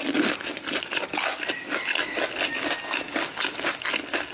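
Close-up eating sounds: crispy fried chicken being bitten and chewed, making quick, irregular crunches and crackles.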